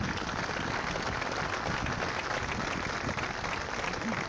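A crowd applauding: many people clapping together, loud and steady throughout.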